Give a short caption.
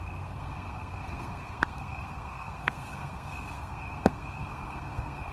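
Crickets trilling steadily in the night brush over a low hiss.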